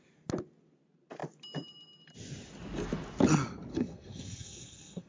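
Lake water splashing and sloshing beside a plastic fishing kayak as a hand dips into the cold water, with louder splashes about three and three and a half seconds in. Before it come a few light clicks and a short high beep about one and a half seconds in.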